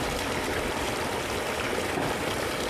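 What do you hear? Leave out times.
Water running and trickling steadily over a muddy bank into a shallow stream.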